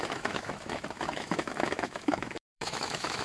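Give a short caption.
Square sausage sizzling in a frying pan, a dense crackle of fine pops.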